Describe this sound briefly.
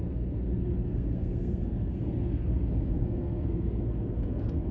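1998 Volkswagen Passat 1.9 TDI's four-cylinder turbodiesel engine and tyres heard from inside the cabin while driving, a steady low rumble.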